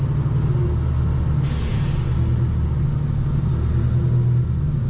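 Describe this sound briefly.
Inside a NEFAZ 5299 city bus at a stop: the engine idles under street noise coming in through the open doors.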